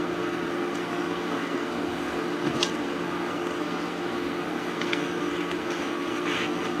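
A steady background hum, with a few faint snips of scissors cutting paper: one about two and a half seconds in and a couple more near the end.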